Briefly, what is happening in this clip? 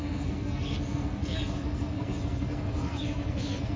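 Steady hum of a motorboat's engine running at an even pace, with faint short bird chirps over it.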